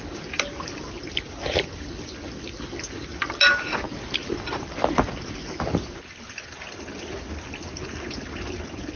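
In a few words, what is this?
water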